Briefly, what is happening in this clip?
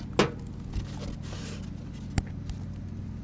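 Neighbour's lawnmower engine running steadily in the background, with a couple of light knocks as spray-glued foam sheets are handled and pressed together.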